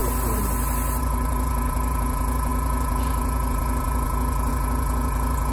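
Steady low motor hum of the airbrush spray booth's extraction fan. A thin airbrush hiss over it stops about a second in as the spraying ends.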